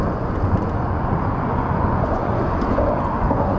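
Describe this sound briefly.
Wind buffeting the microphone, a steady rushing rumble.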